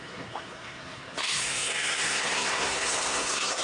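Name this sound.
whipped cream can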